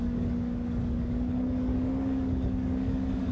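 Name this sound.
motorcycle engine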